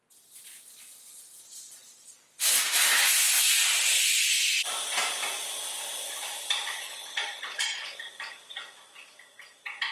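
Air hissing out of a motorcycle tire's valve as it is deflated before the tire is changed. The hiss is moderate at first, becomes much louder about two and a half seconds in, then slowly fades, with a few small clicks near the end.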